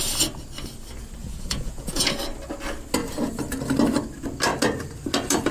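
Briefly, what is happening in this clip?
Hands at work on truck wiring and plastic headlight plugs: irregular rubbing, scraping and clicking.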